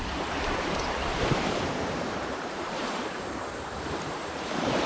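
Surf washing onto a beach, a steady rush of waves with wind on the microphone.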